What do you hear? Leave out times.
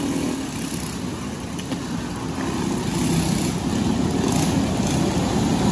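Racing go-kart engines running at speed on the track.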